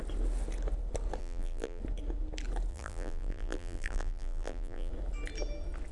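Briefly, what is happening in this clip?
Close-miked biting and chewing of a filled pine-cone-shaped chocolate treat: many crisp crunches and clicks as the shell breaks, mixed with chewing of the soft filling, over a steady low hum.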